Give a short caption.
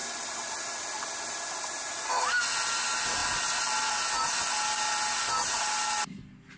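Steady workshop machine noise.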